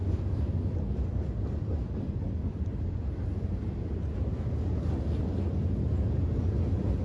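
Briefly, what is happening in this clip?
Freight train passing, its cars rolling by with a steady low rumble.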